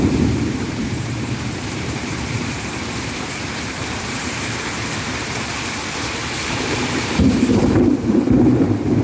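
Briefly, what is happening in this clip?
Heavy rain pouring down in a steady hiss, with low rumbles of thunder.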